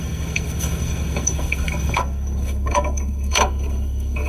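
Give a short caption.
A vehicle engine idling with a steady low hum while metal winch-rigging hardware is handled: a run of clicks and clanks.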